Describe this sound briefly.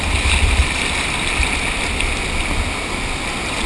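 River water rushing and splashing around a whitewater kayak as it is paddled downstream.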